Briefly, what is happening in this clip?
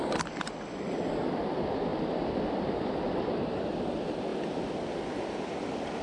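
River water rushing steadily.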